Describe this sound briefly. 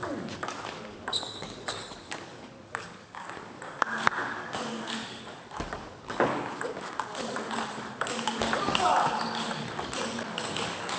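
Table tennis rallies: the celluloid-type ball clicking off the rubber bats and the table in quick succession, with voices calling out in between strokes.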